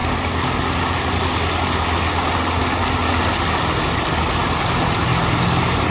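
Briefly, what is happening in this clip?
A boat motor running steadily with a low hum.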